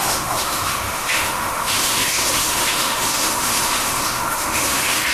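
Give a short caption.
Shower running: water spraying and splashing steadily.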